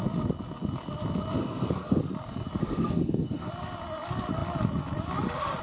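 Electric drive of a 1/10-scale RC rock crawler, a 50-turn motor and its gearbox, whining with a pitch that wavers up and down with the throttle and breaks off briefly about halfway through. Under it are crunching and knocking of the tyres and chassis on rock as it climbs.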